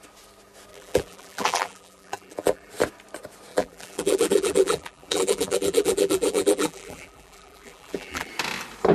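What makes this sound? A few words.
rasp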